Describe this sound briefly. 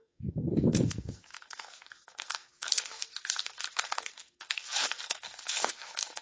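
Foil trading-card pack being torn open and its wrapper crinkled by hand, a run of sharp crackles coming in clusters.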